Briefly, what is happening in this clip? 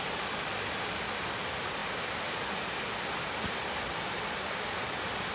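Small waterfall splashing steadily over rocks into a pool. A Japanese bush warbler (uguisu) sings faintly three short times over it.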